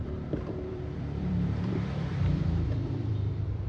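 A low motor-vehicle engine hum, swelling through the middle and easing off, with a light click about half a second in.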